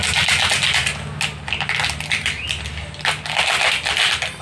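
Thin clear plastic packet crinkling and crackling as it is handled and picked open by hand, in two spells of rapid crackles, the first in about the opening second and the second a little past halfway.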